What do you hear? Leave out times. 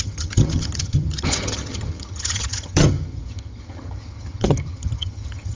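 3x3 speed cube being turned fast.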